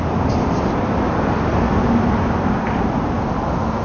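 Steady low rumble of outdoor road-traffic noise, swelling a little in the middle and easing off again.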